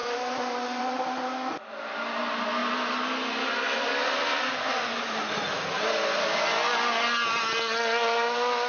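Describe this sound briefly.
Rally cars passing one after another at speed, engines revving hard with the pitch climbing and dropping through gear changes. Among them are a Mitsubishi Lancer Evolution and a Ford Fiesta rally car. The sound cuts abruptly from one car to the next a few times.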